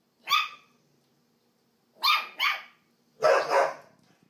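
Terrier barking: five short, sharp barks in three bursts, a single bark followed by two quick pairs.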